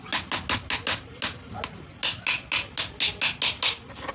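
Rapid sharp strikes, about four a second with a brief lull in the middle, on the handle of a screwdriver-like chisel being driven into the plastic lid of a small lead-acid battery to cut the case open.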